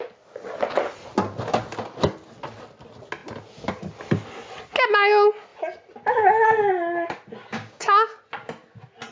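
A dog whining in three high whimpers: a short one about four and a half seconds in, a longer one falling in pitch a second later, and a brief one near the end. Light knocks and clicks come earlier as it works the mailbox.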